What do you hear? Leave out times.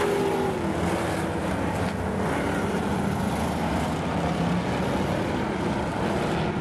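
Engines of a pack of demo derby cars and trucks racing on an oval track, several at once, revving up and down.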